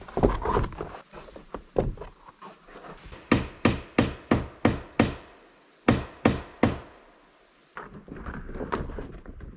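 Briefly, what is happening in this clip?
Hammering.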